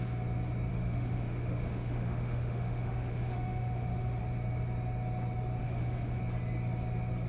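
Laundromat room tone: a steady low machine hum with two thin constant tones over it, from the rows of washing machines and the ceiling fans. A short sharp noise comes just after the start, with a few faint ticks later.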